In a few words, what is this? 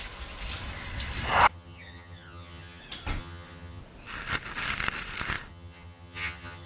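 water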